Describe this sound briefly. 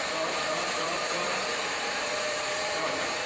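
Hair dryer blowing steadily.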